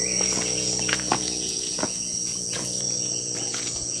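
Steady high-pitched trill of insects in the surrounding vegetation, with a few light footsteps on concrete steps.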